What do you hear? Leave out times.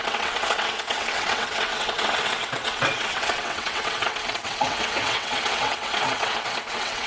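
Chopped onions and fresh curry leaves sizzling in hot ghee in a non-stick kadai, with a steady hiss and many small crackles and pops, as a wooden spatula stirs them.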